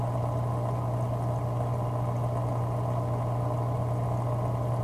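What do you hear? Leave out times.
Steady low hum with running, bubbling water: an aquarium pump running.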